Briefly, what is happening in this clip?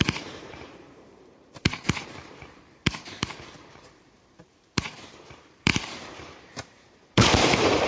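Fireworks display, aerial shells bursting with sharp bangs.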